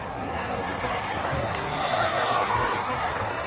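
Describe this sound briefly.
Busy volleyball gym: overlapping voices of players and spectators, volleyballs being struck and bouncing on the hardwood floor, and frequent short high squeaks of sneakers, all echoing in a large hall.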